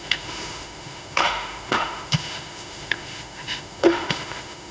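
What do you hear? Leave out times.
Firewood being split.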